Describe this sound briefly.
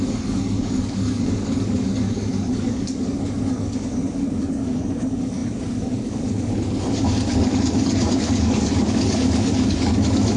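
Sweet potato peeling machine running: a steady electric-motor drone with a low hum, as sweet potatoes tumble in its stainless-steel peeling chamber.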